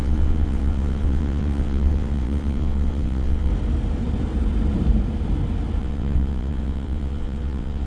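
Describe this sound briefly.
Car travelling at highway speed, heard from inside the cabin: a loud, steady low road and wind rumble.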